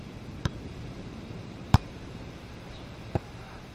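A volleyball being struck by players' hands and forearms during a rally: three sharp slaps a little over a second apart, the middle one loudest, over a steady low background noise.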